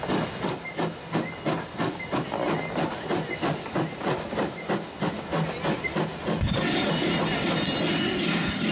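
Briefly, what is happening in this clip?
Small tank steam locomotive working a coal train.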